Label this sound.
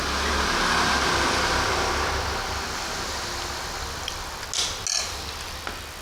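spoon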